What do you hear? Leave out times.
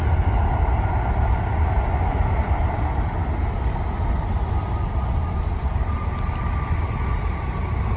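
Distant jet engines of a Boeing 767-400 on the runway: a low rumble under a whine that slowly falls in pitch as the engines wind down.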